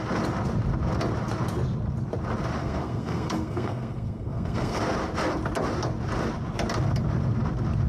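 Heavy thunderstorm downpour rushing steadily, with scattered sharp clicks and knocks. Near the end a short high wavering cry begins.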